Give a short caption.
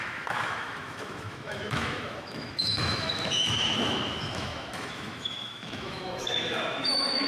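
Basketball game in a gym: the ball bouncing on the hardwood floor, sneakers squeaking in short high squeals, and players' voices calling out, all echoing in the large hall.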